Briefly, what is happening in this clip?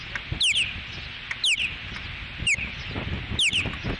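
Ospreys giving their alert call.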